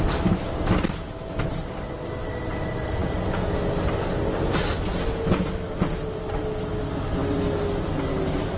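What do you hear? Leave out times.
Interior ride sound of a Scania N94UB double-decker bus: the diesel engine and drivetrain run steadily.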